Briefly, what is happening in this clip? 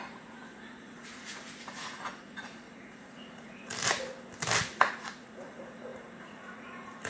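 Kitchen knife chopping a red onion on a wooden cutting board: irregular sharp knocks of the blade hitting the board, some in quick pairs, over a faint steady hum.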